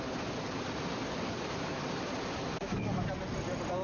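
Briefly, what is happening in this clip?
Steady rush of water at a river weir, mixed with wind on the microphone.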